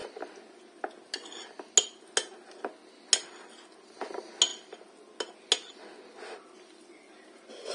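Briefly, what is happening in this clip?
A spoon clinking against a bowl or dish: a dozen or so sharp, irregular clinks.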